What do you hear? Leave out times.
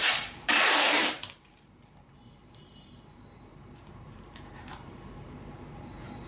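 Adhesive tape pulled off the roll for an aileron hinge: several short pulls.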